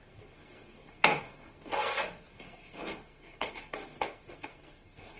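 Plastic beer pong cups being handled and set down on the table while the rack is arranged. There is a sharp knock about a second in, then some rubbing and shuffling, then a few light clicks.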